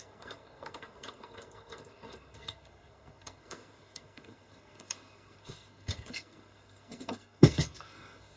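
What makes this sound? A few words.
screws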